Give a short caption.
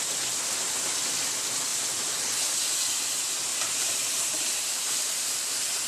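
Rain falling together with spices sizzling in hot oil in a wok.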